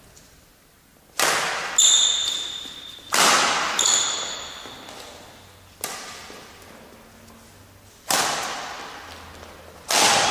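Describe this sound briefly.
Badminton rally.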